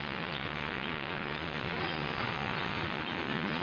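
Steady background noise with a few faint, brief high chirps.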